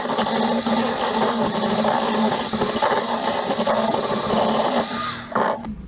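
Electric hand mixer running steadily, its beaters churning a thick cream-cheese and smoked-salmon mixture in a glass bowl. The motor cuts off about five and a half seconds in, followed by a couple of sharp knocks.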